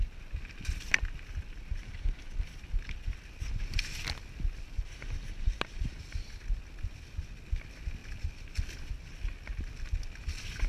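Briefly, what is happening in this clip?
Mountain bike riding fast down a dirt singletrack: a continuous jittery rumble from the tyres and frame shaking over the rough trail, with sharp rattles and clicks from the bike throughout.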